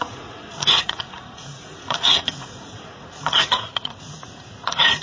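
Manual sheet-metal stretcher working an 18-gauge steel L-angle: the jaws clank faintly four times, about once every second and a half, each stroke gripping and stretching the flange.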